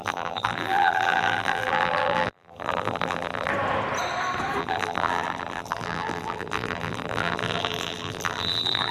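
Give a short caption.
Live gym sound of a basketball game: a basketball bouncing on the hardwood and a hubbub of players' voices, echoing in the hall. It is broken by three brief gaps where clips are cut together.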